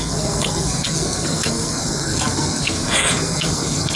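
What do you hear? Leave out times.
Close-up eating sounds: chewing with scattered sharp mouth clicks and smacks.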